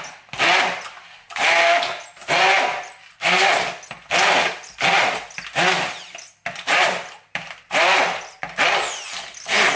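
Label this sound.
hand blender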